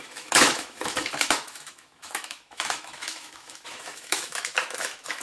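Clear plastic packaging tray crinkling and crackling as it is twisted and pulled apart by hand, in irregular bursts that are loudest about half a second in.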